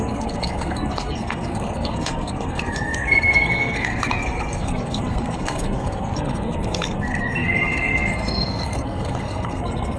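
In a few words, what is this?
bird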